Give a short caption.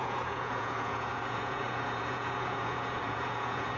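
Handheld gas torch burning with a steady hiss, its flame heating a copper pipe joint before soldering.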